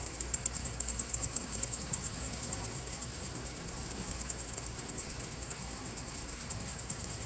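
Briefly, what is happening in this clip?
Insects chirring steadily, a rapid pulsing high-pitched buzz that carries on without a break, over a faint low hum.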